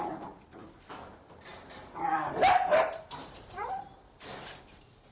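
Belgian Malinois puppies barking and whining, in several short calls, the loudest a little after halfway, with knocks and rattles among them.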